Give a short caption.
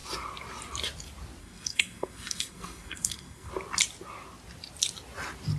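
Close-miked chewing of a soft red bean bun, full of irregular sharp, wet mouth clicks.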